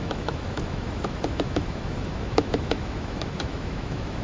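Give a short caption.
Great spotted woodpecker pecking at a pine cone wedged in its anvil on a pine trunk: faint, irregular sharp taps in short clusters.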